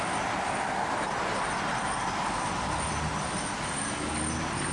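Water fountain jet splashing steadily into its basin. About halfway through, the low hum of a running vehicle engine joins it.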